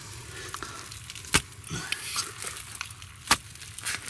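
Wet mud being worked by hand at a dig, a dense crackle of small ticks, with two sharp clicks about one and a half and three and a half seconds in.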